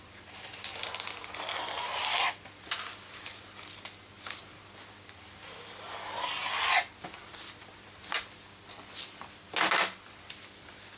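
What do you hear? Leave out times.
A knife slitting an aspidistra leaf lengthwise into strips: two long drawn cutting strokes.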